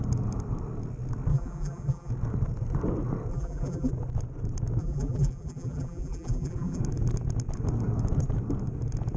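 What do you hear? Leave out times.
Mountain bike descending a dry, bumpy dirt trail at speed, heard from a camera on the bike: a steady low rumble of wind and rolling tyres with a constant clatter of small knocks and rattles from the bike over the rough ground.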